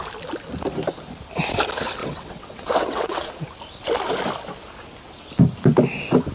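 A hooked grouper splashing and thrashing at the water's surface as it is fought to the boat, with water sloshing in several separate splashes. Near the end comes a run of sharp knocks and thuds as the fish is brought alongside the wooden boat.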